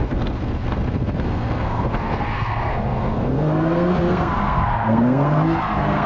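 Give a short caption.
A Nissan 240SX's swapped-in VQ V6 engine, heard from inside the cabin, revving up and down under hard throttle while drifting.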